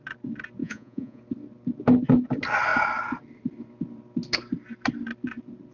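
Trading cards and their packaging being handled on a desk: scattered light clicks and soft thumps, with a short scraping rustle about two and a half seconds in, over a faint steady hum.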